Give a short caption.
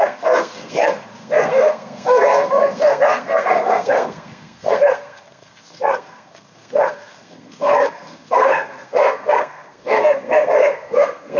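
A pack of Australian Shepherds barking in a raucous, rapid, overlapping chorus.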